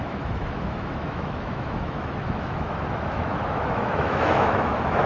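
Steady rushing roar of a fast, high river swollen with snowmelt, swelling louder near the end.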